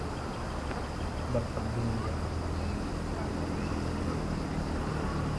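Outdoor ambience of insects chirring steadily, over a low steady hum.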